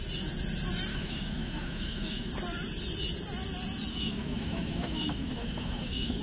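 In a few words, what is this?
insects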